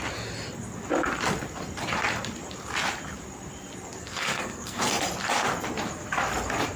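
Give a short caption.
Footsteps on a floor strewn with broken brick and debris, coming as irregular scattered steps.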